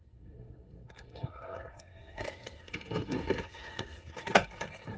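Items in plastic packaging being handled and set down: rustling and several sharp knocks, the loudest near the end. About one and a half seconds in there is a brief pitched call that rises slightly.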